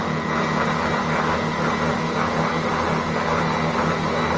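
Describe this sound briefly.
Electric stand mixer switched on and running steadily, its wire whisk beating butter and sugar in a glass bowl. Its motor whine rises as it spins up.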